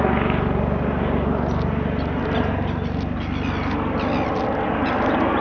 Soundscapes > Other
A recording of an Helicopter circling above when I was at an RSPB site.